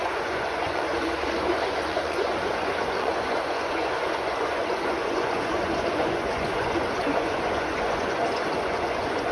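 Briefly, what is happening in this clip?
Shallow rocky creek running: a steady, even rush of flowing water.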